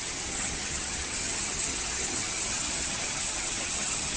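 Steady rushing of a tall waterfall, a constant even roar of falling water.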